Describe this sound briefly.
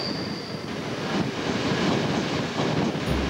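Passenger train running on its wheels and rails, heard from on board.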